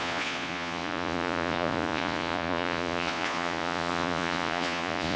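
Ice hockey rink ambience: skate blades scraping the ice and scattered sharp clacks of sticks and puck, with indistinct shouts from players over a steady hum in the arena.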